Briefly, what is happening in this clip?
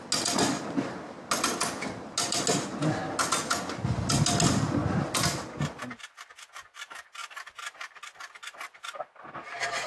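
A ratchet strap being cranked.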